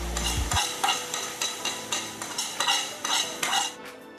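Marinated chicken sizzling in a hot oiled pan while a wooden spatula scrapes it out of a bowl and stirs it, in a run of short strokes. The strokes stop about three and a half seconds in, leaving a quieter sizzle.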